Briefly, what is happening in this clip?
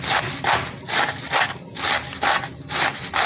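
Kitchen knife slicing a roll of green leaves on a wooden chopping board.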